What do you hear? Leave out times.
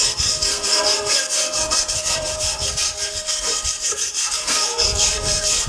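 Hand wire brush scrubbing rust off the thin sheet steel of an old barbecue with quick back-and-forth strokes, the sheet metal ringing under them.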